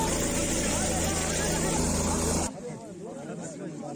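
A helicopter running close by, a loud steady engine and rotor noise with people shouting over it. It cuts off abruptly about two-thirds of the way in, leaving the chatter of a crowd.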